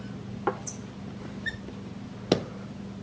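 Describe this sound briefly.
A few sharp knocks of fruit against a countertop as a black-capped capuchin monkey handles a half lime, three in all, with a few faint short high squeaks between them over a steady low hum.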